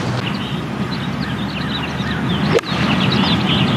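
A golf lob wedge striking the ball once, a single sharp click about three seconds in. Small birds chirp faintly around it.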